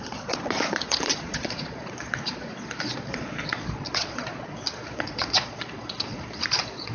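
Footsteps on a paved path and stone bank: irregular light clicks and crunches, the loudest cluster about half a second in, with no model-plane motor running.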